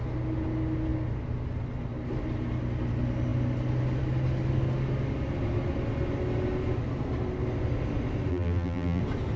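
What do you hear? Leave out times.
Mercedes-Benz O405GN² articulated bus running under way, its engine humming steadily, with the pitch shifting several times as the bus drives.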